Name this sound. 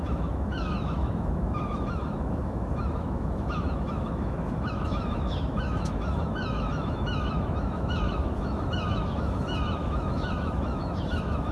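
birds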